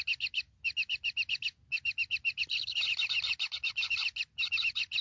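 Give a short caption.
Kingfisher nestlings calling.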